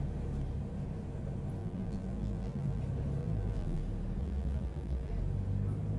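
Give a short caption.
Dennis Trident double-decker bus's diesel engine running with a low drone, heard inside the upper deck along with cabin rattle and hiss.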